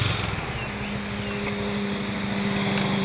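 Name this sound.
road traffic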